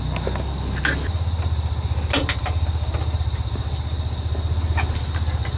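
Night insects trilling in a steady, continuous high-pitched tone, over a low steady hum. A couple of short clicks come about one second and two seconds in.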